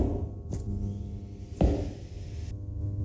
Sound effects > Natural elements and explosions
Walking on stone - KOA
walking, footsteps, stone